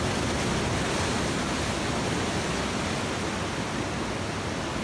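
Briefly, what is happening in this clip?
Rough sea surf breaking on rocks and washing through them in foam.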